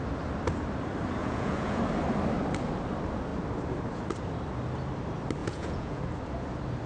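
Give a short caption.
Punches landing on a focus mitt held up by a partner.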